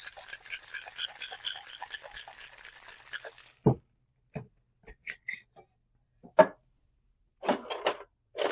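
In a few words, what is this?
cocktail shaker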